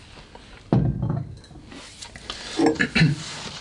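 A heavy, thick-bottomed glass whisky bottle is set down on a barrel-top table with a single sharp knock about a second in. More glassware is handled near the end.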